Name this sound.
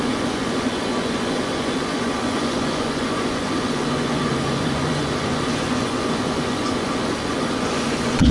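room tone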